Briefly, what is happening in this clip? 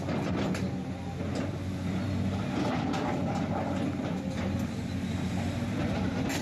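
Caterpillar crawler excavator digging: its diesel engine runs steadily while the steel bucket scrapes through sand and loose paving stones, with scattered clanks and stone clatter.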